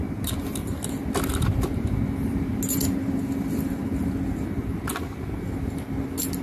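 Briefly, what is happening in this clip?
Small steel bearing balls clicking inside a power steering gearbox's ball nut as the worm shaft is turned by hand to feed them into the recirculating-ball track. There are a few sparse, light metallic clicks, about six in all, over a faint steady hum.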